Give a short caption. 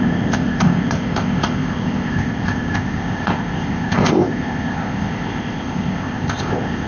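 Chef's knife slicing green chillies on a cutting board: irregular sharp knocks of the blade striking the board, a few at a time with pauses between, over a steady mechanical hum.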